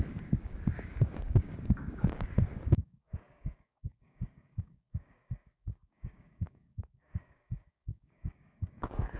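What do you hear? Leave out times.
A fast human heartbeat picked up by a phone lying on the chest.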